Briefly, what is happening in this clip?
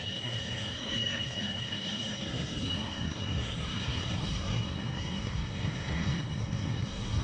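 Douglas TA-4 Skyhawk's J52 turbojet at taxi power: a steady high-pitched whine over a constant rumble.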